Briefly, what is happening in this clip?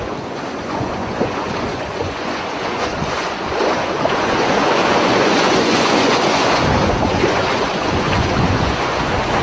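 Wind and sea surf rushing, swelling and easing in gusts, with wind buffeting the microphone.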